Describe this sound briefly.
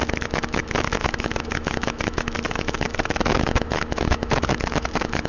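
Constant dense crackling static with a steady low hum from a webcam's microphone.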